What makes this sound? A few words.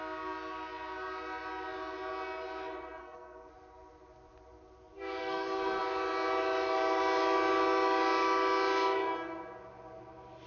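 air horn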